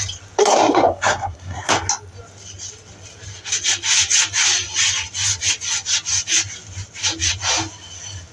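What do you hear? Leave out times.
Dishes washed by hand at a sink: a sponge scrubs plastic and metal utensils in many short, scratchy rubbing strokes.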